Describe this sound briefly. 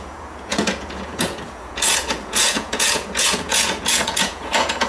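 Socket ratchet wrench clicking in runs of rapid clicks as the bolts holding a wooden cutting jig are loosened.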